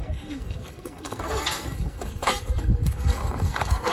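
Lumps of coal scraping and clattering as they are scooped from a coal heap with a metal hand shovel, with sharper rattles about one and a half and two and a half seconds in.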